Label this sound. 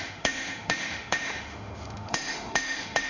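hammer on anvil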